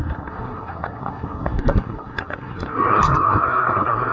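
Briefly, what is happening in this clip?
Wind buffeting the microphone and tyre rumble from a moving fat-tire e-bike, with scattered clicks and rattles.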